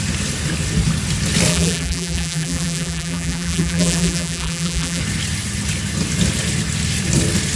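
Kitchen tap running into a stainless steel sink as squid tentacles are rinsed by hand under the stream, with louder splashes now and then, the biggest about a second in.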